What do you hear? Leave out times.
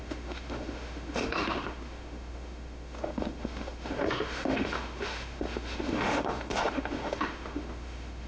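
Hand-stitching a PVC welt onto a boot with waxed thread: irregular swishes and soft taps as the thread is drawn tight through the welt, with a few sharp knocks.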